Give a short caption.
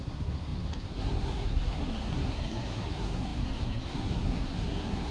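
River in flood after heavy rain.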